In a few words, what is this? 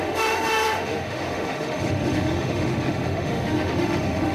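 locomotive horn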